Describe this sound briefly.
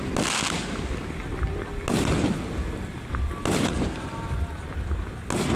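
Fireworks display.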